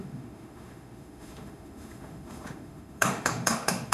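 Metal spoon stirring wet mustard greens in a stainless steel pot, a faint wet sloshing, then near the end a quick run of sharp metallic knocks of the spoon against the pot.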